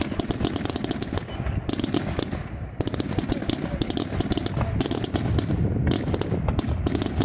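Daytime aerial fireworks going off in a dense, rapid barrage of cracks and bangs, the reports overlapping over a continuous low rumble without a pause.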